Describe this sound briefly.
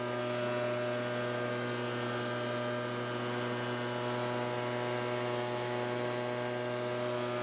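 Motorised powder blower dusting disinfectant powder, running steadily at one pitch.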